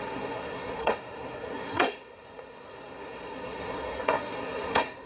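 A blade chopping into bamboo stalks: four sharp hacks in two pairs, the second of each pair the loudest, each leaving a brief hollow ring.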